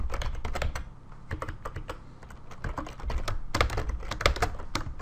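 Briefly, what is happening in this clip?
Fast typing on a computer keyboard: continuous runs of key clicks, broken by a few brief pauses.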